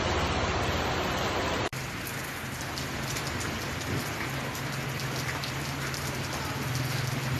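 Heavy rain pouring and splashing off the edge of a shop awning, then, after a sudden cut about one and a half seconds in, lighter rain pattering on a wet street with fine drop ticks over a low steady hum that grows louder near the end.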